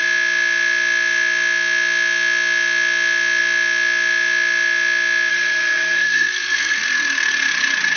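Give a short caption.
Draft inducer motor in a gas pack furnace running with a loud, steady, high-pitched whine.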